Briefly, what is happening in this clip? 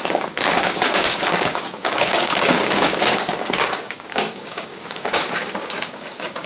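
Brown paper bag crinkling and rustling as two cats scuffle inside it. A few faint crackles come first.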